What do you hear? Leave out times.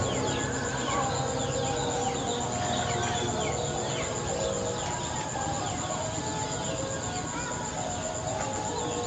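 Night insect chorus.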